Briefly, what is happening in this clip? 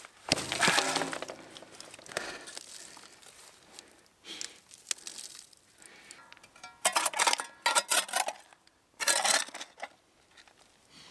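A hand tool scraping mud and stones off the concrete floor of a tank, with stones and grit clattering, in irregular bursts.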